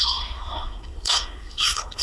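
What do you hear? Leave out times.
Close-miked mouth sounds of eating an ice lolly: wet chewing and biting, with many short sharp clicks throughout.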